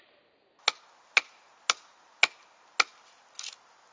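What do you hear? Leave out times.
Full-tang Finnish Jääkäripuukko knife chopping into a stick laid on a tree stump.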